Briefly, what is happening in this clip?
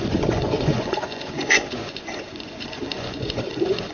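Scuba diver breathing through a regulator underwater.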